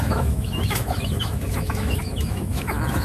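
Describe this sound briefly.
Young puppy suckling at a baby bottle's teat: many short clicks and small squeaks, over a low steady rumble.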